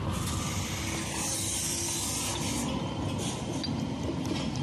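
Breath blown hard through a small tractor engine part to clear it: a rushing hiss that swells about one and a half seconds in and then fades, over steady low background noise.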